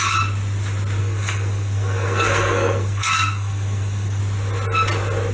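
Bullworker exerciser's steel tubes and spring giving short metallic clinks with a brief ring as it is squeezed and released. The clinks come mostly in pairs under a second apart, one pair every two to three seconds.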